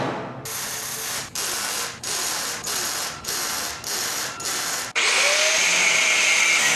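A steel lid clanks down, then an arc welder crackles in about seven short bursts of welding on the steel smoker. Near the end an angle grinder runs steadily with a high whine.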